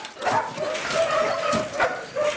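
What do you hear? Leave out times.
Many shelter dogs in their pens barking at once, a continuous din of overlapping barks with no break: the dogs' greeting for visitors arriving.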